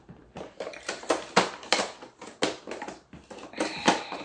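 Rustling, crinkling and irregular clicks of a makeup palette being taken out of a paper gift bag and handled.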